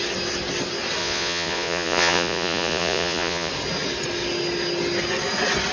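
Milwaukee cordless vacuum cleaner running with a steady hum, its hose nozzle rubbing and scraping over the dirty hull surface as it sucks up debris.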